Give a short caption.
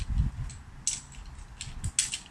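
Irregular sharp clicks and clinks of climbing hardware, carabiners and quickdraws, as a lead climber clips the rope into a bolt. Some clicks come singly and some in quick clusters, over a low rumble.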